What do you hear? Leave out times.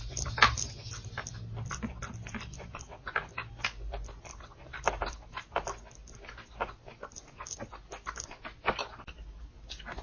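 Close-up eating sounds: irregular wet chewing, lip smacks and crunchy bites as mutton rib curry and rice are eaten by hand.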